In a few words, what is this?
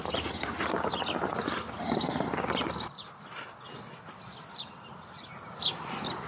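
horse hooves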